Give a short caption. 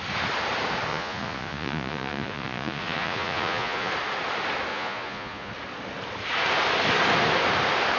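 Small waves washing up onto a sandy beach.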